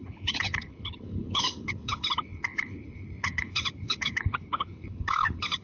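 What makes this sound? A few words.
rail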